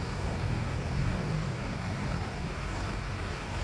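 Road traffic noise dominated by a motor vehicle engine running steadily close by, a constant low rumble without breaks.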